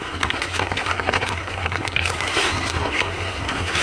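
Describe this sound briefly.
Bicycle rolling over a rough dirt track strewn with dry leaves: a continuous crunch and crackle from the tyres.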